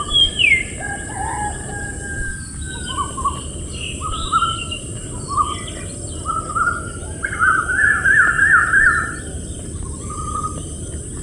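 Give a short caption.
Birdsong ambience: several birds call over and over, with short buzzy trills and quick downward-sliding notes, over a steady high-pitched hiss.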